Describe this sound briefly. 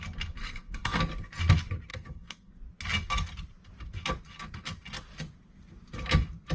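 Steel saw chain clicking and rattling as its links are worked onto the groove of a chainsaw guide bar, with many quick, irregular metallic clicks.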